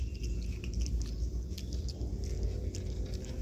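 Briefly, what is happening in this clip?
A kitten chewing dry cat kibble: a run of small, irregular crunches and clicks.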